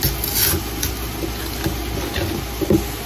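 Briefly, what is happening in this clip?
Chicken pieces frying in a skillet with a steady sizzle, broken by sharp clinks and taps of a metal spoon against a cup and cookware.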